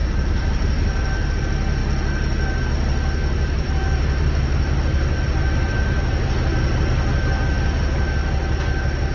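A heavy engine idling: a steady low rumble with a faint constant high whine above it.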